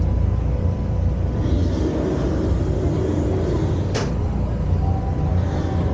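Steady low rumble of a paddle-wheel riverboat under way, with a faint steady whine over it and one sharp click about four seconds in.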